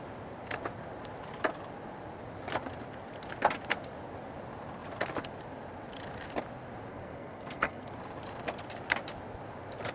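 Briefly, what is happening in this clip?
A screwdriver, small metal screws and plastic switch and socket modules clicking and tapping as the modules are fitted and screwed onto a mounting board.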